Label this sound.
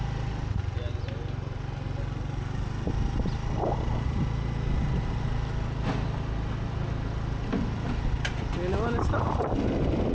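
motorbike, crow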